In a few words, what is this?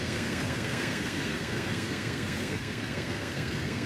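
freight train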